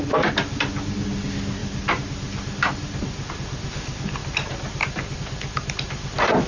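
Scattered short knocks and clicks. The loudest come in a cluster about half a second in and again near six and a half seconds in.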